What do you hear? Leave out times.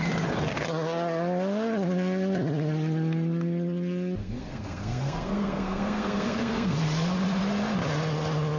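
Škoda Fabia rally cars at full effort on a gravel stage, engines revving up again and again as they change gear, over the hiss of loose gravel thrown by the tyres.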